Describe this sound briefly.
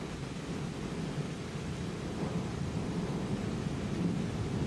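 Thunder rumbling after a nearby lightning flash.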